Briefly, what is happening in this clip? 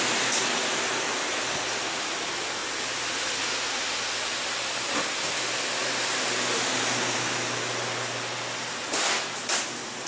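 Walk-in freezer's refrigeration fans running: a steady airy rush over a low hum.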